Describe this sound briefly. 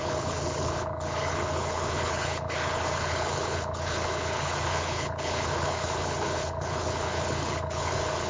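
Airbrush spraying brown paint down the back of a crankbait lure.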